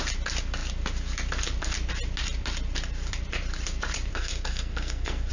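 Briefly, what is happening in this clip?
Board game cards and cardboard pieces being handled on a tabletop: many light, irregular clicks and taps, over a low steady hum.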